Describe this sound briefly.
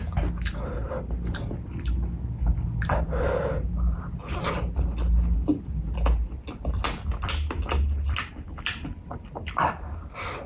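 Close-miked chewing and biting: a person eating green king chilli and chicken in gravy, with many irregular sharp clicks and short crunches.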